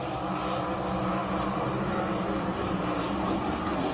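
Pro Light class racing hydroplane engines running at full speed during a heat, a loud, steady drone.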